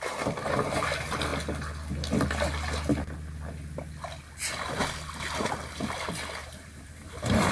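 Water splashing and sloshing against a plastic kayak hull as a person in the water struggles to climb onto it from the side, with irregular knocks and bumps against the hull over a steady low rumble.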